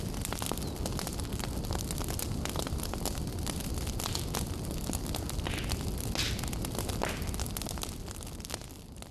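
A large fire burning: a steady low rumble with irregular sharp crackles and pops, fading out near the end.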